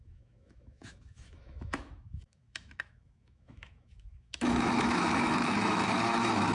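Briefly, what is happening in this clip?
Clinks and knocks of ingredients being dropped into a plastic blender jar and the jar being handled.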